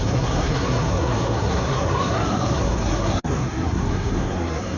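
Steady outdoor city ambience with a low rumble and faint bird chirps. The sound drops out for an instant about three and a half seconds in.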